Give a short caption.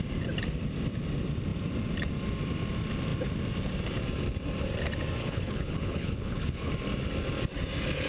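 Small scooter engine running at riding speed, its pitch rising and falling with the throttle, over a steady rush of wind noise on the camera.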